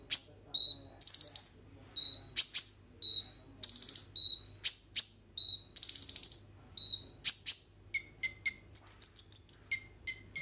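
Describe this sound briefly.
A purple-throated sunbird (kolibri ninja) singing loudly and without pause.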